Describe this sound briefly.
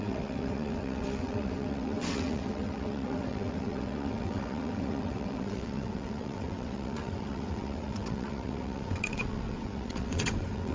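CNC camless spring forming machine running, coiling heavy-gauge wire and bending the hooks of a double hook extension spring: a steady hum from its motors, broken by sharp clicks and knocks of the forming tools.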